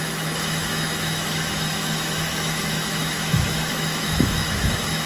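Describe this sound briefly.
Electric stand mixer running at high speed, its whisk beating egg whites into meringue in a glass bowl as sugar is added gradually: a steady motor hum and whir.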